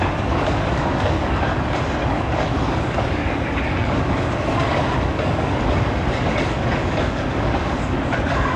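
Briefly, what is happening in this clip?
Freight train cars rolling past steadily, wheels clacking over the rail joints.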